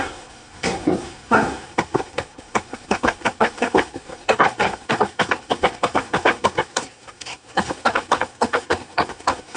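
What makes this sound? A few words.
metal clicking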